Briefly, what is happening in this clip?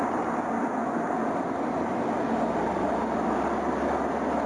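Steady rushing wind and road noise on a camera mounted on the front of a moving car, with a low rumble that comes and goes.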